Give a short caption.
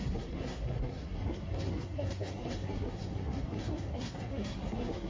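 Chichibu Railway Deki 100-class electric locomotive hauling a freight train of hopper wagons away from the station.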